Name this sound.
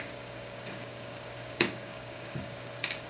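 tool clicks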